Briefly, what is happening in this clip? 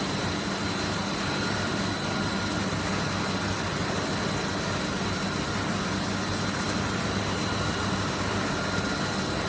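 Snack pellet production line machinery running: a steady mechanical drone with a low hum and a constant thin high whine over it.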